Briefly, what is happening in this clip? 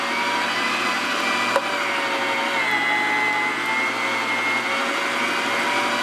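Cuisinart electric meat grinder running steadily under load with a motor whine, grinding chunks of brisket trim and fat into mince.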